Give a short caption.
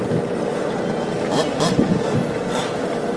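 Small two-stroke gas engines of several 1/5-scale RC cars idling together, with a few short throttle blips that rise and fall in pitch.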